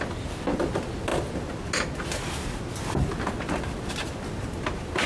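Scattered sharp clicks and light taps of hands working thermostat wire as it is fastened along a wall, with fainter ticks between them.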